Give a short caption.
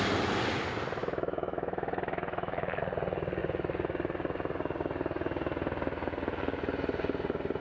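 A Learjet's twin jet engines swelling to a loud steady rush as it climbs out and passes overhead.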